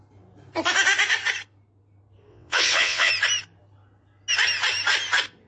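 Kittens meowing: three high, wavering cries of about a second each, with short pauses between them.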